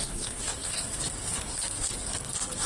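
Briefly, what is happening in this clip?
Rabbit chewing vegetables.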